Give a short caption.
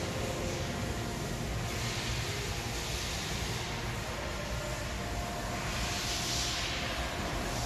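Steady mechanical background noise.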